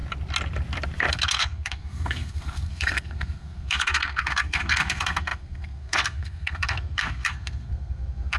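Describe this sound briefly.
Hard plastic parts of a C-Tug kayak cart clicking and clattering as its wheels and bumper pads are handled and snapped onto the frame, in irregular sharp clicks over a steady low hum.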